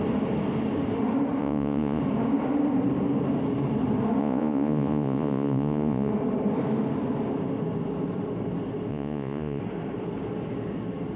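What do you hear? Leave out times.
Madrid Metro train pulling out of the station: its electric traction motors whine in several steady high tones that slowly drop and fade.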